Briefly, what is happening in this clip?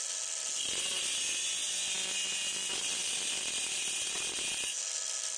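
Angle grinder with a thin cut-off wheel cutting slots into a steel disc, a high-pitched grinding hiss that comes and goes in strength as the wheel bites the metal.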